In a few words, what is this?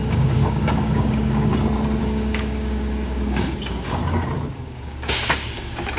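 garbage truck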